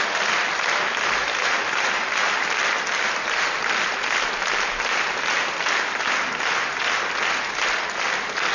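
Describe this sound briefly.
Theatre audience applauding during curtain-call bows.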